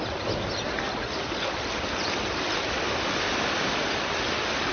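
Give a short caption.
Steady wash of river water with small irregular ticks and splashes.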